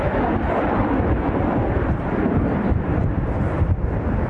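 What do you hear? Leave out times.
Military jet aircraft roaring past overhead in an air display.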